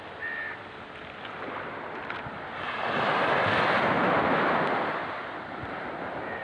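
Small sea waves washing onto a sandy beach. One wave breaks and rushes up the shore about two and a half seconds in, the loudest part, then the wash eases off.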